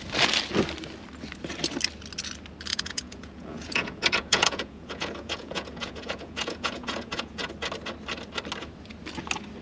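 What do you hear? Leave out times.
Scattered light metal clicks and clinks of a six-point racing harness's mounting hardware being handled and fitted at the base of a bucket seat.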